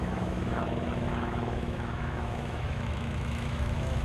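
Beechcraft T-34 Mentor's piston engine and propeller droning steadily in aerobatic flight, a little louder near the end.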